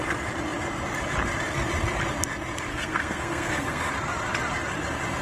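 Redcat Gen 8 RC crawler's electric motor and drivetrain whining steadily as it drives through shallow floodwater, with water splashing under its tyres.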